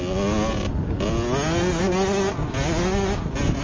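Dirt bike engine revving hard under the rider. Its pitch climbs, then drops back twice as it shifts up through the gears.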